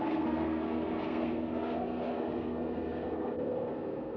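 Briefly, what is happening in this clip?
Single propeller engine of a ski-equipped bush plane at full power as it takes off from snow and climbs away.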